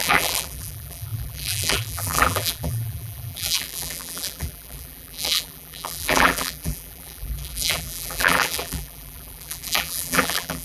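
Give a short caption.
Pages of a paperback colouring book being turned by hand one after another.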